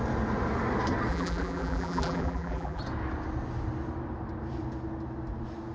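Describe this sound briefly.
Electric under-floor wheelchair lift running as its platform powers out of the cassette and unfolds: a steady motor hum and whine that slowly gets quieter.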